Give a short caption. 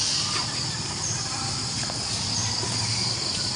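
A steady, high-pitched insect chorus outdoors, with scattered light clicks and rustles.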